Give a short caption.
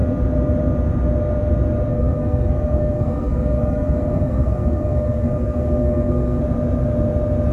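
Inside a freight locomotive's cab while the train runs along the track.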